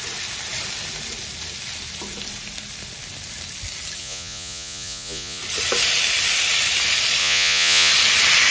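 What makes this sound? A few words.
frying food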